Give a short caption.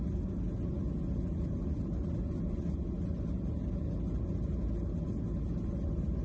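Steady rumble of a jet airliner's engines and airframe heard from inside the cabin as the plane taxis.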